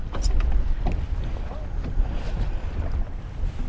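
Wind buffeting the camera microphone: a loud, steady, uneven low rumble, with a few light clicks about half a second in.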